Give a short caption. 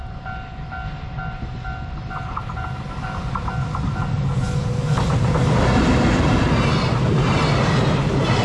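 Japanese level-crossing warning bell ringing as a container freight train hauled by an EF210 electric locomotive passes over the crossing.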